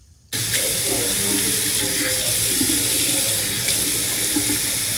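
Tap running into a sink while water is splashed up to rinse cleanser off the face. The water sound cuts in suddenly about half a second in, after a moment of dead silence, and then runs steadily.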